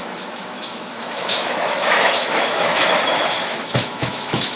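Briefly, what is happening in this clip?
Plastic wheels of a baby walker rolling over a hardwood floor, a rumbling that comes in two spells.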